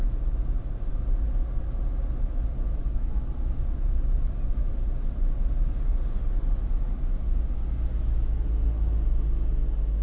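Car on the move, heard inside the cabin: a steady low rumble of engine and tyre noise.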